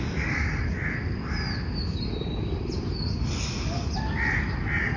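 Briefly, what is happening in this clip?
Birds calling.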